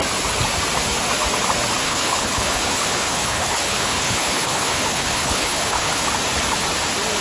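Steady rushing of water.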